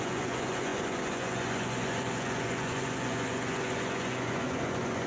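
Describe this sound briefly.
Aerobatic airplane's piston engine and propeller running steadily, heard from inside the cockpit with airflow noise over the canopy.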